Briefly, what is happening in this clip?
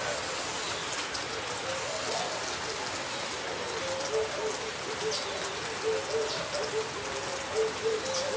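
Steady rain falling on broad leaves, with scattered drips.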